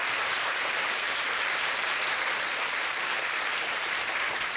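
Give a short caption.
An audience applauding: many hands clapping at once.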